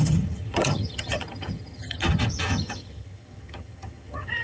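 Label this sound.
cat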